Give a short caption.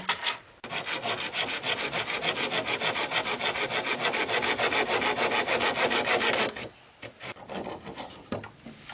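Bamboo being sawn, in several bouts of rapid back-and-forth strokes with short pauses between.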